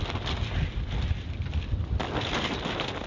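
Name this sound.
wind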